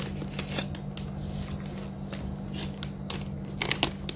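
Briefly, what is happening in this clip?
Cats eating dry kibble from steel bowls.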